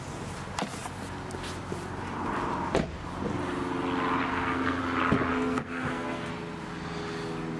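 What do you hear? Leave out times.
Land Rover Evoque's engine running steadily.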